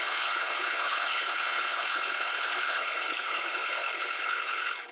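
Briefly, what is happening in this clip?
Shop Fox M1049 benchtop metal lathe running with its chuck spinning: a steady motor-and-spindle hum with a constant whine.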